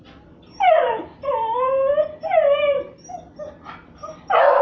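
A beagle whining in three drawn-out, wavering cries that fall in pitch, begging for something out of reach. About a second and a half later comes one loud, short bark.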